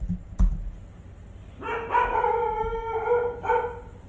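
A few keyboard clicks, then about two seconds in a high-pitched, drawn-out call begins. It holds one steady pitch, breaks briefly in the middle, and resumes until just before the end.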